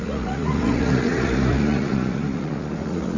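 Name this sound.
vehicle engine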